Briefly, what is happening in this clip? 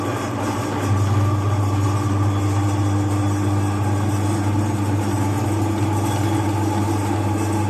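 Electric meat grinder running with a steady low motor hum as its auger forces ground chocolate bars and candy through the cutting plate.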